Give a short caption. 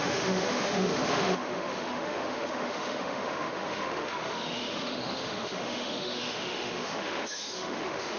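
Drop-forging shop machinery hum with scattered, irregular impacts from the drop hammer working hot metal in the die.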